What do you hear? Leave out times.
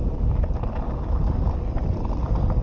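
Wind buffeting a helmet or bike-mounted action camera's microphone while a mountain bike rolls along a trail, a steady low rumble.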